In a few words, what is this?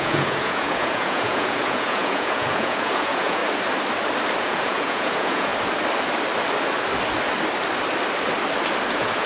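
water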